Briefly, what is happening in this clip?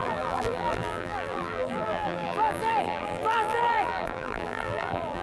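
Scattered, distant shouts and chatter from young rugby players and touchline spectators, with no voice close to the microphone.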